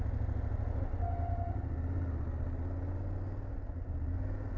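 Adventure motorcycle's engine running steadily at low speed as the bike rolls slowly over a muddy road, picking up a little speed. A brief steady tone sounds about a second in.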